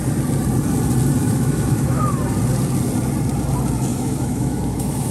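A running engine: a loud, steady, low drone that holds level throughout.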